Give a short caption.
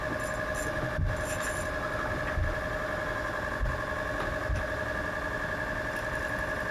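Ice-fishing rod and spinning reel being handled and reeled: faint scratchy squeaks and scrapes.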